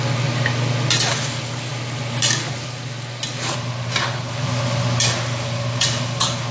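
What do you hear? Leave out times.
Duck pieces sizzling as they are stir-fried in a steel wok. A metal spatula scrapes and clanks against the pan now and then, over a steady low hum.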